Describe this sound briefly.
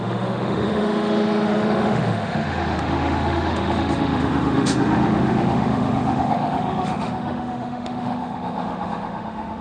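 Turbocharged Detroit Diesel 6V-92 two-stroke V6 diesels accelerating under load.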